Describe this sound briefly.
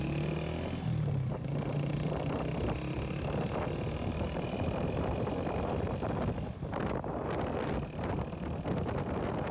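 Motorcycle engine running under way, its pitch rising and falling with the throttle, mixed with wind rushing over the microphone.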